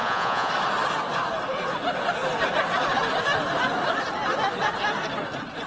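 Studio audience laughing at a punchline, a long crowd laugh that dies away near the end.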